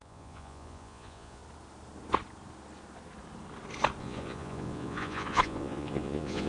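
Footsteps crunching on loose dirt, faint at first and getting louder as the walker comes closer, with three sharper crunches about a second and a half apart.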